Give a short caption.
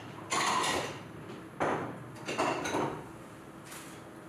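Kitchen dishes and bowls clattering and clinking as they are handled, in several separate knocks.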